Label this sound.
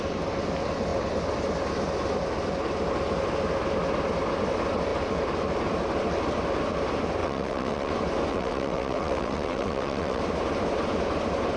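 train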